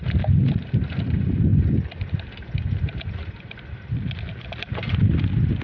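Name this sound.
wind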